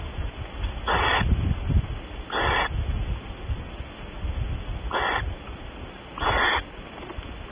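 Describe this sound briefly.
Barn owl giving a long series of short, raspy calls, over twenty of them.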